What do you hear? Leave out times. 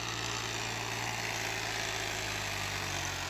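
Massey Ferguson 240 tractor's diesel engine running while pulling a trolley loaded with branches over a muddy track.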